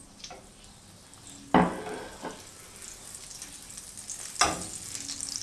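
Butter melting and sizzling in hot oil in a frying pan. The sizzle builds steadily from about one and a half seconds in as the fat heats, with two sharp metal clinks about one and a half seconds in and near the end.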